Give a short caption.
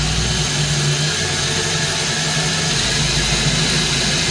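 Cordless drill running steadily under load, boring a 3/16 inch hole at an angle through the black plastic body of a Rain Bird 3/4 inch sprinkler water valve.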